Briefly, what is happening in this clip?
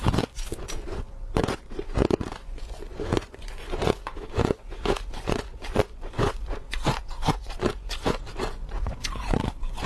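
Close, loud crunching of hard crushed ice being bitten and chewed in the mouth.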